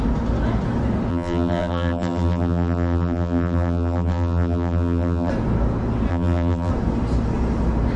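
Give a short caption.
Sotetsu commuter train heard from inside the car, giving a steady low hum as it creeps into a station at walking pace, slowing almost to a stop.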